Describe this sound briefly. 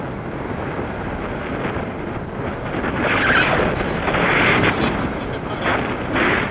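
Wind rushing and buffeting over an action camera's microphone in flight on a tandem paraglider, rising and falling.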